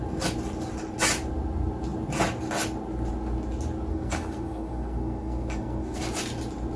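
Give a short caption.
Eating sounds: scattered light clicks and rustles of a metal fork picking at barbecue ribs in aluminium foil inside a styrofoam takeout box, with chewing, over a steady low hum.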